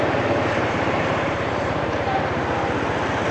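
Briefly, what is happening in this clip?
Motorbike engine running steadily while riding along a city street, mixed with road and wind noise at an even level.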